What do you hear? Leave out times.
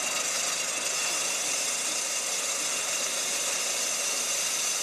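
Concrete core drill running, with a wet vacuum sucking up the drilling slurry through its floor wand: a steady hiss and rush of motor and suction.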